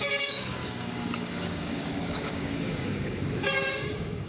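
Electric impact gun fastening rotavator blade bolts: the motor whines briefly twice, then hammers in a rapid run of knocks, about five a second. The mechanics say this gun is giving them trouble.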